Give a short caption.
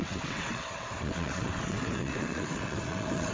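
Twin rear-mounted General Electric CF34 turbofans of a Bombardier (Mitsubishi) CRJ-900LR jet rolling past on the runway.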